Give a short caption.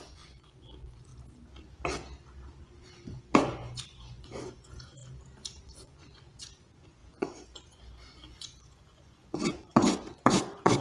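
Metal spoon and fork scraping and chopping at rice and potato against the table surface.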